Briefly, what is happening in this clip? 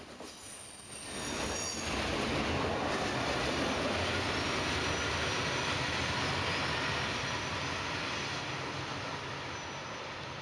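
Freight cars of a long train rolling past close by: steady rumble and rattle of steel wheels on rail.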